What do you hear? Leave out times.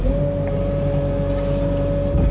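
Compact wheel loader's engine running under way, with a steady whine.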